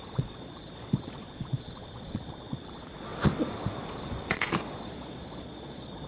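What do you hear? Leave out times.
Crickets chirping steadily in a night-time ambience, with a few scattered soft knocks and clicks.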